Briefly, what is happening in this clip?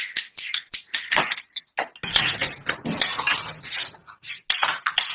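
Metal parts clinking and rattling: freshly cast scissor handles and steel blade blanks knocking together as they are handled, with many sharp clicks and a few louder rattling stretches.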